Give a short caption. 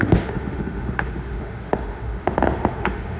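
Fireworks going off in an irregular series of sharp bangs and pops, a few close together and some louder than others.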